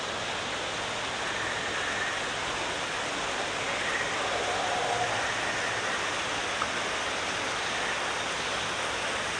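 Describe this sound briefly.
Steady rush of water pouring down a waterfall.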